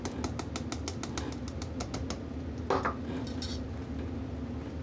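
Small plastic measuring cup clicking lightly against the rim of a plastic mixing bowl in a quick run of taps, then set down on the countertop with a single knock about three seconds in. A faint steady hum sits underneath.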